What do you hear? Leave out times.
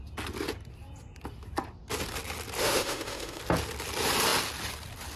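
Clear plastic bag crinkling and rustling as it is pulled and handled around cast iron pieces, in two long stretches with short rustles between.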